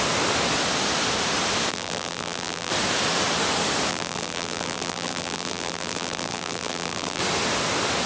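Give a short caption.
Steady rushing of water.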